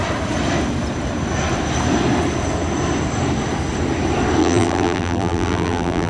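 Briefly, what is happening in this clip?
Steady engine drone of a boat running on open water, with wind buffeting the microphone and water noise.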